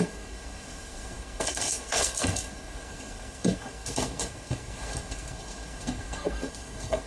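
Food containers and packets being put away in an open refrigerator: scattered short knocks, clicks and rattles of plastic against the shelves and door racks, the loudest a little under two seconds in.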